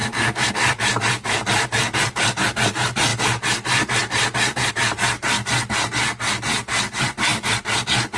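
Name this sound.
sanding block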